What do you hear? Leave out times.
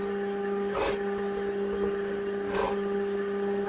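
Sewing machine humming steadily.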